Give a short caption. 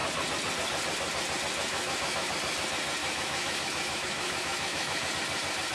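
CCM-003S carved cutting machine running steadily as it cuts wooden spoon blanks from wood veneer sheets fed into it.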